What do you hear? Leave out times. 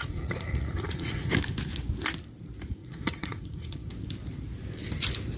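Stainless steel camp percolator being handled, its lid and basket clinking and knocking.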